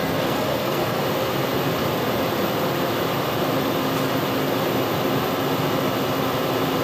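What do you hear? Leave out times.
Steady mechanical hum with air noise, as from equipment ventilation, running evenly throughout.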